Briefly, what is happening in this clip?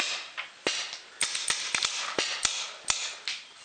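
Paintball markers firing.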